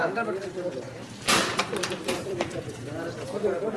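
A coconut smashed on the ground with one sharp crack about one and a half seconds in, followed by a few smaller knocks, over a crowd chattering.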